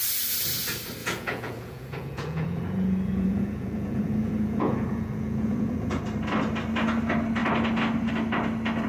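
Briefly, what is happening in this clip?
Heavy truck hauling a shipping container.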